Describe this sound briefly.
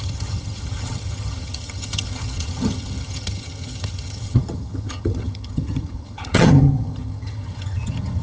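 Eggs frying in a pan, a steady sizzle with a few clicks.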